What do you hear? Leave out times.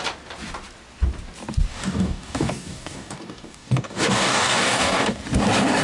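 Someone searching a bedroom by hand: scattered knocks, thuds and handling noises.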